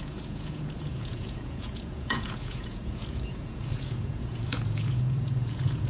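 A hand squeezing and mixing drained rice into a wet saffron, egg and yogurt mixture in a bowl: soft, irregular squelching. A sharp click comes a little over two seconds in and a fainter one near five seconds, over a low steady hum.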